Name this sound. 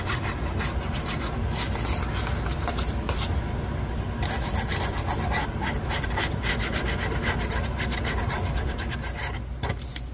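paper rubbing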